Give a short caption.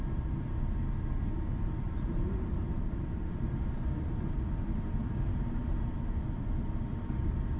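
Airbus A350-900 cabin noise while rolling on the ground after landing: a steady low rumble from the wheels and airframe under a faint steady whine from the Rolls-Royce Trent XWB engines at low power.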